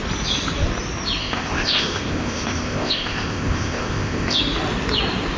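A small bird calling over and over, short falling chirps about three every two seconds, over low outdoor background noise.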